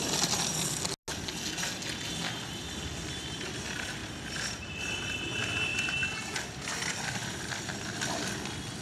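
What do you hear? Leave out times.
A child's bicycle with training wheels rolling over tiled paving: a steady rolling noise with scattered clicks.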